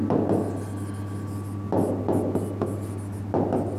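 Pen or stylus writing on an interactive display board: a handful of faint, short taps and scratches as letters are written.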